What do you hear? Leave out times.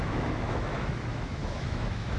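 Strong wind buffeting the microphone over the rush of waves breaking along the hull of a sailing yacht driving hard through rough seas. It is a loud, continuous roar with a heavy low rumble.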